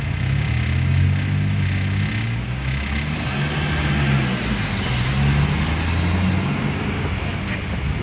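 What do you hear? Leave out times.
A Fiat Siena's engine heard from inside the cabin in slow traffic.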